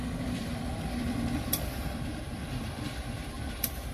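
Diesel locomotive moving a passenger train slowly past at close range while shunting: a low engine rumble with a steady hum that stops about one and a half seconds in, and two sharp clicks, the rumble slowly fading.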